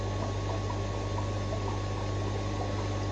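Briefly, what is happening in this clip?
Aquarium filter running: a steady low hum with faint, irregular bubbling and dripping of water.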